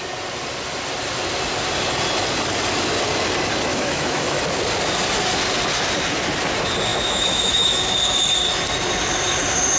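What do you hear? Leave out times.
The lead locomotive's horn, on a Norfolk Southern GE Dash 9-40CW, sounds as it passes close by: a long blast.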